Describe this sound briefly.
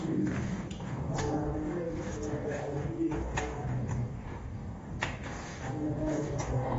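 Close-up eating sounds of a person eating chicken curry by hand: wet lip-smacking, chewing and sucking at the meat, with many short sharp clicks scattered throughout.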